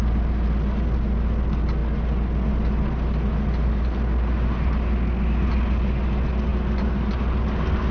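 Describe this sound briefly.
MAN TGX truck's diesel engine and road noise heard from inside the cab while driving: a steady low drone.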